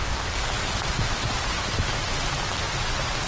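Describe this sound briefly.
Steady rain.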